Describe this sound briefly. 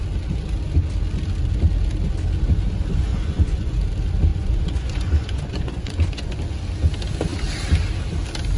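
Steady low rumble of road and wind noise inside a moving car.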